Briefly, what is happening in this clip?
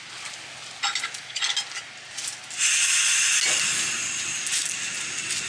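A few clinks of cookware.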